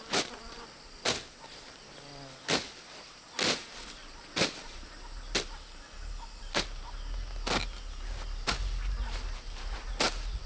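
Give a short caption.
A long-handled blade slashing through weeds and undergrowth.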